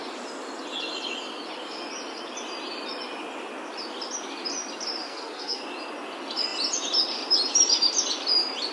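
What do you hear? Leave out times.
Outdoor woodland ambience: songbirds chirping and trilling over a steady background hiss.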